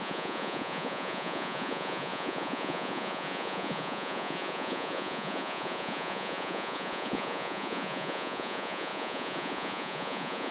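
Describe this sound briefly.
Shallow river running steadily over a gravel bed: a continuous, even rush of flowing water.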